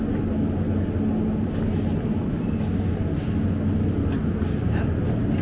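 Supermarket ambience: the steady low hum of open refrigerated display cases, with indistinct voices of other shoppers and a few small clicks.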